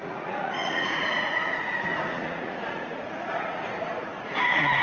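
Roosters crowing over a steady crowd murmur: one drawn-out crow about half a second in, and a louder crow starting suddenly near the end.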